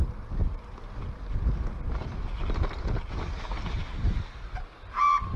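Wind buffeting the microphone of a camera on a moving bicycle, a gusty low rumble that comes and goes. A brief high tone sounds about five seconds in.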